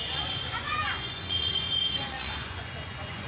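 Street ambience: a steady low rumble of road traffic, with a distant voice speaking briefly about half a second in.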